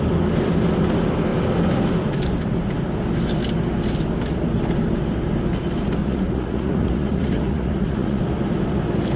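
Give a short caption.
City street traffic: a steady rumble of cars and engines.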